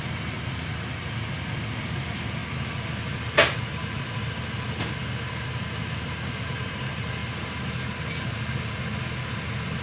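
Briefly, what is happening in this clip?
Steady low hum of a kitchen blower fan over the bubbling of pork tocino boiling in a pan of foaming water.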